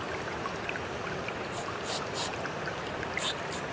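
A steady rush of running water, with five short hisses from a handheld liquid nitrogen freeze-spray can being sprayed onto a koi's wound to freeze the skin.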